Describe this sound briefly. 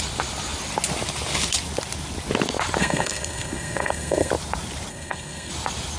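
Goats browsing through brush, snapping and crackling twigs and branches.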